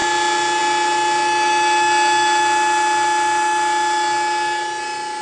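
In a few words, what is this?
hydraulic pump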